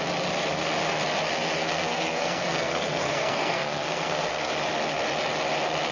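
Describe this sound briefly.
Several 150 cc racing karts running flat out together. Their engines make a continuous buzzing blend of tones that slowly drift up and down in pitch as the karts accelerate and pass.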